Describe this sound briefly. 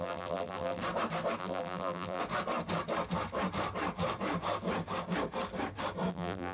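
Japanese pull saw cutting through an oak chair leg with rapid, even strokes.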